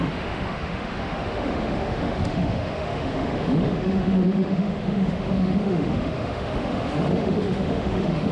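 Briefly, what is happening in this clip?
Ocean surf breaking and washing up a sandy beach: a steady rushing noise that swells and eases with the waves.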